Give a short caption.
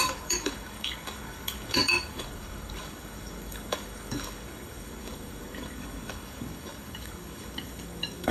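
A person eating with her hands: soft chewing and mouth sounds with scattered small clicks.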